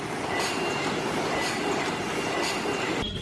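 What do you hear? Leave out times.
Debao-5000S paper bucket forming machine running.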